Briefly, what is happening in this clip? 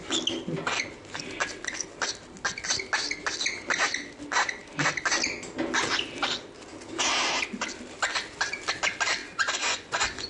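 A cockatiel picking at and tearing a woven grass nest.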